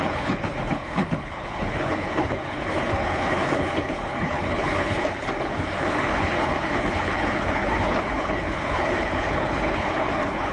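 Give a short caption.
Keihan 600 series electric train running along the line: a steady rumble of wheels on rail with scattered clicks from the track joints.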